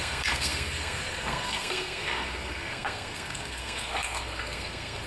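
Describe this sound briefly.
Jaggery water bubbling at the boil in a steel pot. A few sharp clicks cut through it.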